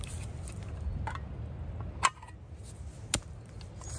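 A metal food tin being handled: a few sharp metallic clicks, the two loudest about a second apart in the second half, over a steady low rumble.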